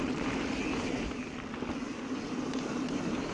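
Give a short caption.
Mountain bike rolling fast down a dirt singletrack: steady tyre and wind noise mixed with the bike's rattle.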